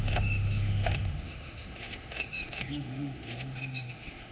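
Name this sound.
vehicle engine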